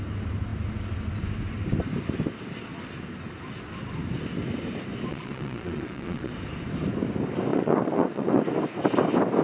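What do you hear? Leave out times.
SM42 diesel-electric shunting locomotive running with a steady low drone as it slowly hauls a string of open coal wagons, with several short low rumbles over it.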